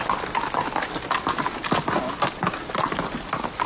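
Horse's hooves clip-clopping on hard ground, a run of irregular sharp knocks several times a second.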